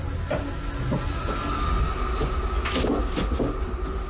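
Light knocks and clatter of objects being moved about inside a wooden cabinet, several in quick succession near the end, over a low steady rumble and hiss. A thin steady high tone comes in about halfway.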